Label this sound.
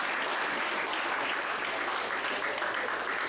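applause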